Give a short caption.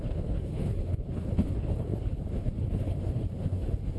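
Touring motorcycle riding at road speed, heard from the rider's seat: a steady engine drone under heavy wind rush on the microphone.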